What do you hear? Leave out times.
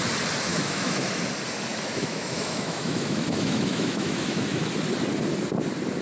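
Water splashing and rushing as a pickup truck drives through a shallow stream, with wind blowing on the microphone.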